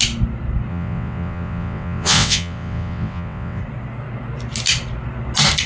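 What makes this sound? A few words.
airsoft gun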